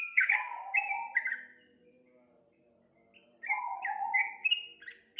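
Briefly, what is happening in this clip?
Yellow-vented bulbul (trucukan) singing.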